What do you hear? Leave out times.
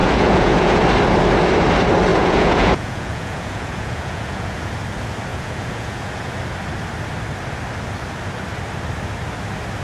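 Electric passenger train crossing a steel girder railway bridge.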